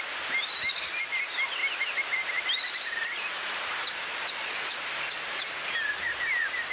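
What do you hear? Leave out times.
White-rumped shama singing.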